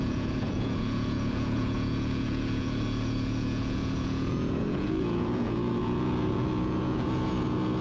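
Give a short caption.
Kawasaki KFX 700 quad's V-twin engine running under way.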